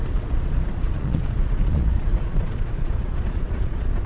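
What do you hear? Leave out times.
A car driving on a wet expressway in the rain: steady tyre and road noise with a deep rumble underneath and the hiss of rain and spray.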